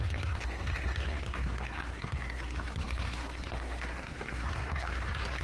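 Underwater hydrophone recording of melting glacier ice: a dense, continuous crackle of small pops that sounds a bit like bacon frying. Each pop is a bubble of ancient, highly compressed air bursting out of the ice into the water.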